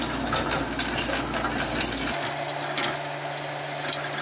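Battered mini hot dog frying in a small pot of hot oil: dense sizzling and crackling, with a faint steady low hum joining about halfway through.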